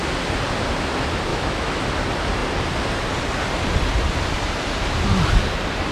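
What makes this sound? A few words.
waterfall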